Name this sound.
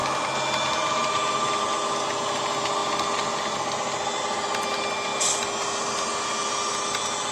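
model locomotive sound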